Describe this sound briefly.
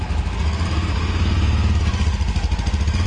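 Yezdi Adventure motorcycle's 334 cc single-cylinder engine idling.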